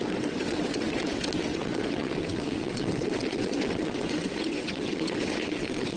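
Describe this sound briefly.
1991 Scott Montana bicycle being ridden over a rough road: a steady rolling rumble with many small rattles and clicks throughout.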